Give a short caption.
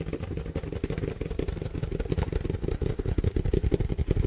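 Very fast fingertip tapping and drumming on a dark hard oval case held close to the microphone: a dense, continuous muffled rattle of taps.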